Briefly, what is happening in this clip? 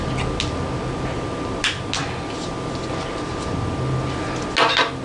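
Scissors snipping paper.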